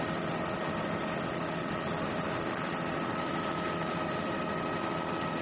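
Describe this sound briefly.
Helicopter engine and rotor noise, heard from on board, loud and steady with a constant whine over a rushing roar.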